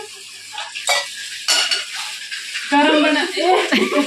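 A spoon stirring and clinking against small steel bowls and a pan on a stove, in short scattered taps. About two and a half seconds in, lively women's voices with laughing take over and grow louder.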